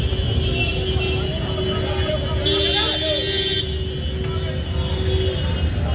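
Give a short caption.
Busy street traffic: a continuous rumble of engines and tyres under many people talking.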